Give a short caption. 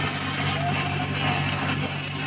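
Stick arc welding on a steel pipe joint with cellulosic 6010/7010 electrodes: the arc crackles and sizzles steadily, over a constant low machine hum.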